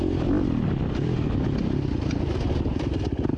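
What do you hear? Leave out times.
KTM EXC-F 350 four-stroke single-cylinder enduro motorcycle being ridden on a dirt track, its engine running continuously with revs rising and falling.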